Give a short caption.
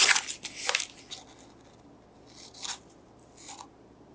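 Kitchen handling noises: scattered light clicks and taps of a spatula and bowl against a glass holding a plastic piping bag.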